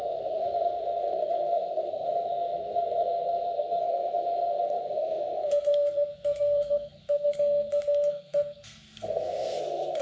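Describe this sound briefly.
Xiegu G90 transceiver.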